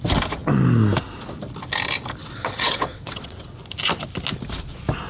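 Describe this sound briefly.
Scattered metallic clicks and clinks of a 14 mm ratcheting wrench loosening the top strut-mount nuts on the strut tower.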